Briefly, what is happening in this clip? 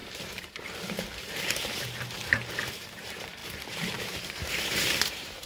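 Footsteps pushing through leafy forest undergrowth: irregular rustling of leaves and stems brushing past, with low thuds of steps.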